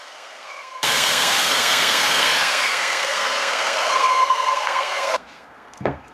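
Mitre saw cutting through 12mm MDF, loud and steady. It starts suddenly about half a second in and stops abruptly about five seconds in. A few light knocks of the cut MDF pieces being handled follow.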